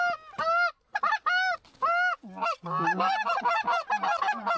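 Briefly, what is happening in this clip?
Goose calls blown hard and fast, imitating Canada goose honks and clucks.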